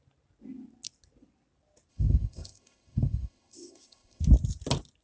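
Soft handling noises of a plastic scale and set square being shifted and pressed on a drawing sheet: a few short, dull bumps and brief scuffs, the loudest a little before four and a half seconds in.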